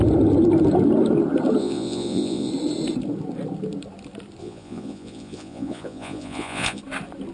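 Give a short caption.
A scuba diver's regulator exhaust bubbles, heard underwater.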